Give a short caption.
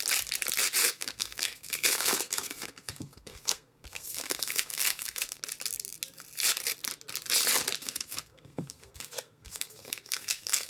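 2019 Topps Heritage baseball card pack wrappers being torn open and crinkled by hand, in irregular bursts of rustling with short pauses.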